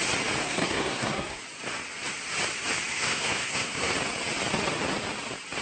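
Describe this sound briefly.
Vevor Cut50P air plasma cutter with pilot arc cutting 1/8-inch steel plate at 25 amps and 50 psi: a loud, steady hiss of compressed air and arc that starts suddenly.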